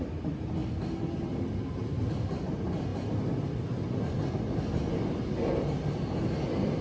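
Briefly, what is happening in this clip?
Kyoto Municipal Subway 10 series electric train running along the platform track: a steady rumble of wheels on rail with clickety-clack over the rail joints.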